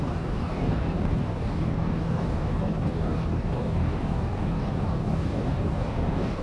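Outrigger boat's engine running steadily under way, a low even drone, with wind on the microphone and water rushing past the hull.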